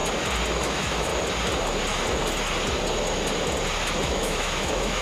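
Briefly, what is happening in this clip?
Abrasive sandblaster nozzle blasting the steel hull of a narrow boat in one steady, unbroken hiss of air and grit, stripping two-pack epoxy coating. The blast pot is running low on media, so the blast has slowed.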